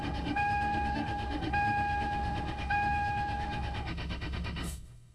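Starter cranking a 2001 Toyota Tacoma engine for about five seconds without it catching. The EFI fuse is pulled so the fuel pump is unpowered, and cranking bleeds off the fuel-line pressure. A dashboard warning chime beeps about once a second over the cranking and stops about three and a half seconds in.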